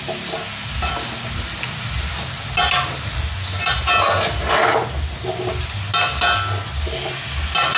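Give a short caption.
Vegetables and chicken sautéing in a stainless steel pan: a steady sizzle.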